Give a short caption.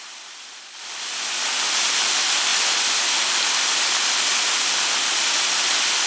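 Mountain waterfall rushing and splashing over rock, a steady hiss of falling water.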